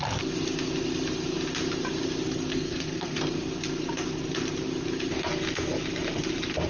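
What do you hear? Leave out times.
Food sizzling in a non-stick frying pan, with a steady low hum underneath.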